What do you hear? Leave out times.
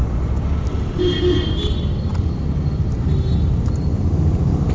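Steady low rumble of road traffic.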